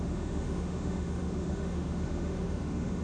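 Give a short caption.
Conveyor car wash tunnel equipment running: a steady low hum with a few constant motor tones over an even hiss.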